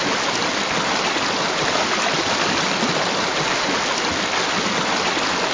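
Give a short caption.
Steady hiss of a lampworking bench torch flame.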